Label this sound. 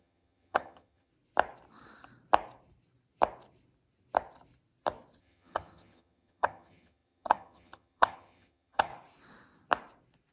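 pop-it toy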